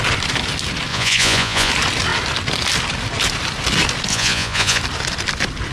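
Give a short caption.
Irregular crackling and rustling, with wind buffeting the microphone as a low rumble.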